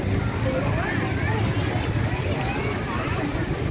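Crowd babble: many voices talking at once, none of them clear, over a steady low rumble.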